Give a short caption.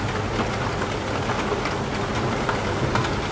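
Steady rain: a soft hiss scattered with many separate drops ticking, over a low steady rumble.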